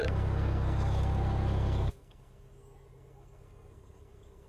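Narrowboat engine running steadily at cruising speed, heard close by at the stern. About two seconds in it drops suddenly to a faint, steady hum.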